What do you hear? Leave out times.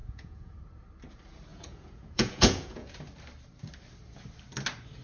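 Closet doors being opened and handled, with a series of clicks and knocks.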